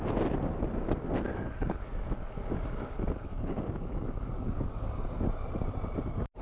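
Motorcycle on the move: wind rushing over the microphone mixed with engine and road noise, steady throughout. The sound drops out for a split second about six seconds in.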